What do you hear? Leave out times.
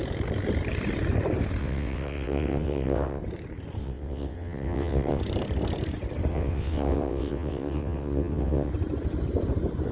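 ATV engine running under way, its pitch rising and falling as the throttle is worked, over a steady rush of noise.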